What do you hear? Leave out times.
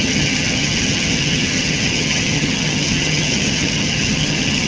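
A steady, loud machine drone with a hiss on top.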